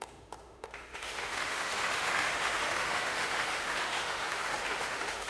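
Audience applauding: a few scattered claps, then steady applause from about half a second in.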